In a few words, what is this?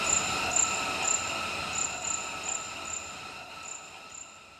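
bass clarinet and accordion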